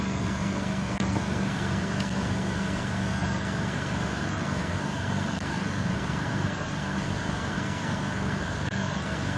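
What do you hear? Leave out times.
Steady low machine hum with a faint higher whine, an unchanging room drone.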